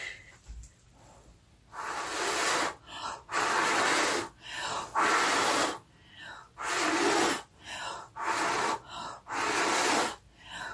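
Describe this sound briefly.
A person blowing hard by mouth onto wet acrylic paint.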